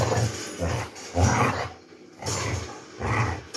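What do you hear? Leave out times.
Basset hound play-growling.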